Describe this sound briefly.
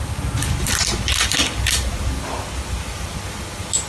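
Small plastic instant-noodle seasoning sachets being handled and squeezed.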